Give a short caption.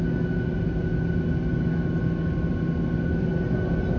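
Cabin noise of a Boeing 737-700 taxiing, heard from inside the cabin.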